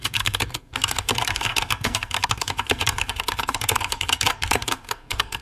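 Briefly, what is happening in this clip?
Continuous fast typing on 60% mechanical keyboards, a dense run of key clacks.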